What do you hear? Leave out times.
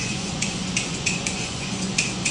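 Pen tip tapping and scratching on an interactive whiteboard as a word is handwritten: a run of light, irregular clicks over a steady low hum.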